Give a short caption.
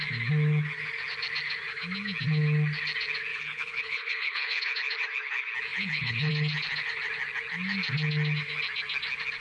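Night chorus of pond frogs croaking continuously.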